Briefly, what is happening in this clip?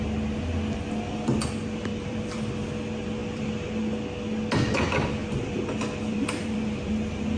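Espresso-making handling sounds.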